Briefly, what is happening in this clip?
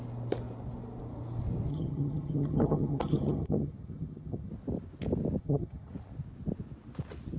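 A baseball pitch smacking into a catcher's leather mitt.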